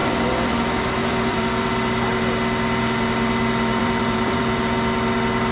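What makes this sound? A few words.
chainsaw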